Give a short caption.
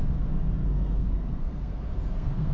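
Car driving slowly through a ferry's enclosed vehicle deck, heard from inside the car: a steady low rumble of engines.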